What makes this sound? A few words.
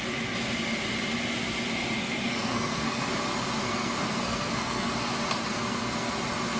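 burner blower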